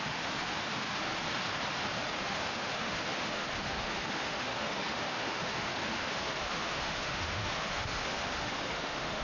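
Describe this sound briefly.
A steady rushing noise at an even level.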